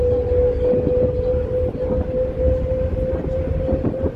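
Inside a bus moving at highway speed: a steady low rumble of engine and road with one constant high whine running over it.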